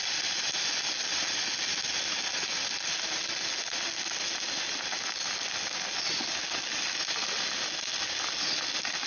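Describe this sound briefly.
Whole fish sizzling on a hot flat stone slab over a wood fire, with scattered light crackles.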